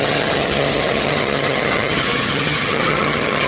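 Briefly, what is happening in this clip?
Radio-controlled model wheel loader's electric motors whining as it drives over a sand pile.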